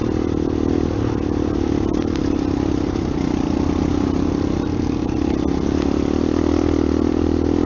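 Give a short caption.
Dirt bike engine running at a steady, even pace while under way on a trail, heard up close from the rider's own bike.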